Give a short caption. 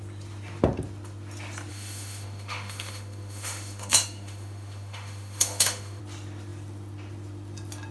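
Kitchen dishes and utensils clinking and knocking as they are moved about.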